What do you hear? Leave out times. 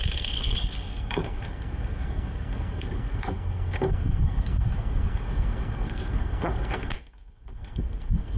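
Angle grinder sharpening a chainsaw chain's cutters in place on the bar: clicking and rattling of the chain's links as it is moved along the bar.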